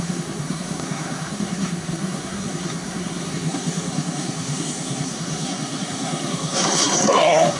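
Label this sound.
RC airplane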